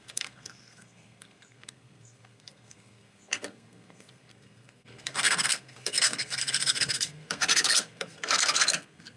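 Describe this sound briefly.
A few light scrapes and knocks of parts being handled.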